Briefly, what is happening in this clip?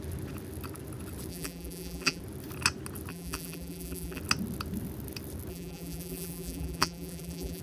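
Metal tweezers and a tiny spoon stirring a raw minced filling in a miniature copper pot: very faint soft mixing, broken by about four small, sharp clicks of metal against the pot.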